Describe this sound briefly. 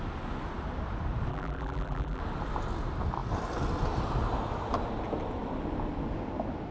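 Car driving slowly through town streets: a steady low rumble of engine and road noise that starts abruptly.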